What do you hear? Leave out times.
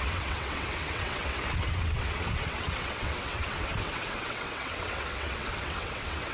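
Steady rain falling on a flooded earthen courtyard.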